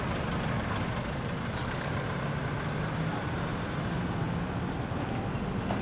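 Street traffic: the steady drone of motor vehicle engines and road noise.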